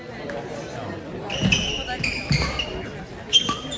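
Court shoes squeaking and footfalls thumping on an indoor sports hall floor, a few times from about halfway in, with voices in the hall behind.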